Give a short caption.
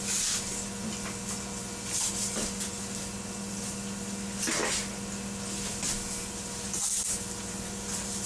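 Kitchen clatter: scattered clicks, knocks and light bumps of cupboards and utensils over a steady low hum.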